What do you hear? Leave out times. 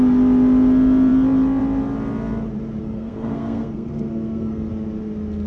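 Honda B18C 1.8-litre DOHC VTEC inline-four running at high revs under load, heard from inside the Civic's cabin.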